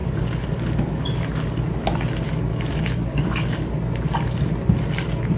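Hands squishing and kneading a wet ground-lamb meatball mixture in a bowl: soft, irregular squelches over a steady low hum.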